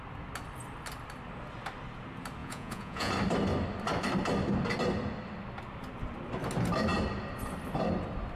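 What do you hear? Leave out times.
Metal clicks and clanking from hands working the main undercarriage ground lock of an Avro Lancaster, the lock that stops the gear folding up. Scattered single clicks are heard.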